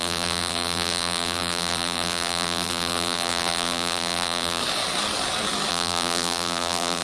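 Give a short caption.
Electric angle grinder fitted with a core bit, boring a round hole through a stone slab: a steady high-pitched whine over harsh grinding noise.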